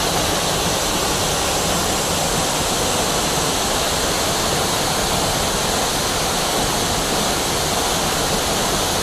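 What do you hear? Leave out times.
Kapila Theertham waterfall's steady rushing noise.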